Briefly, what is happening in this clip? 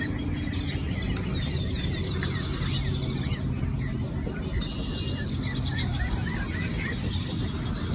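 Month-old chicks and ducklings peeping faintly, many short repeated calls, over a low outdoor rumble.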